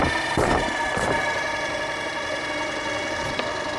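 Cordless impact driver spinning a greenhouse roll-up curtain gearbox, a steady motor whine as the curtain pole winds the fabric up. Three sharp knocks come in the first second and a half.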